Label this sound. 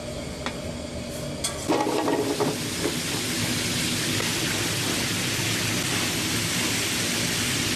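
frying food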